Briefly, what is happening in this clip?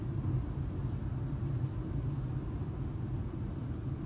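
Cabin noise of a Citroën C3 with its 1.0 three-cylinder engine cruising at about 137 km/h on a wet highway: a steady low rumble of tyres, engine and wind.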